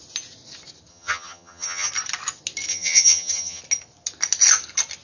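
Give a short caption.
Scattered metal clicks and clinks from a steel screw-type bushing press and a ratchet being worked on a suspension knuckle.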